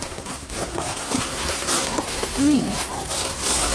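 Tissue paper rustling and crinkling as jewelry is unwrapped by hand, with a few light ticks from handling.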